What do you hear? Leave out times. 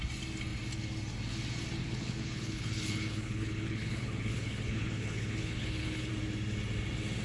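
Steady low hum of an SUV's engine with road and tyre noise, heard from inside the moving vehicle.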